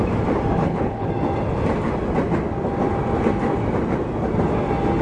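A KRL Commuter Line electric train, an ex-JR 205 series multiple unit, passing close by: a steady, loud rumble of its wheels running on the rails.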